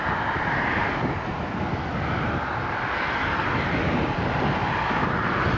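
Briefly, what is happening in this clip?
Gusty wind buffeting the microphone, over the steady distant running of a passing steam train hauling its carriages.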